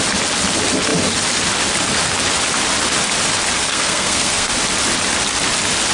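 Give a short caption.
Steady rain falling, with two low rumbles of thunder.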